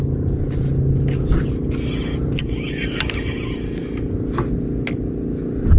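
Fishing rod and reel being handled: a few sharp clicks of the reel over a steady low hum, with a brief low thump just before the end.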